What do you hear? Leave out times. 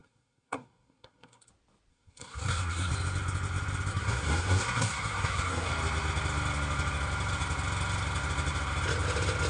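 Footsteps crunching in snow.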